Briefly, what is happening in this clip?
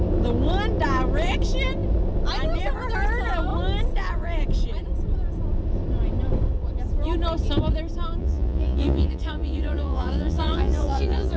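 Voices talking inside a moving car's cabin, over the steady drone of the engine and road.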